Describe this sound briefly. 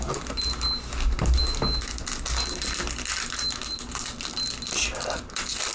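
Pokémon TCG booster pack wrappers crinkling and tearing as the packs are opened, and trading cards rustling as they are handled, in a run of irregular quick crackles.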